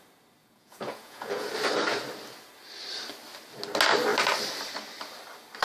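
Handling noise from a small circuit board and multimeter test leads being moved about on a desk: rustling with a few sharp clicks and knocks, the loudest about three and a half seconds in and just before the end.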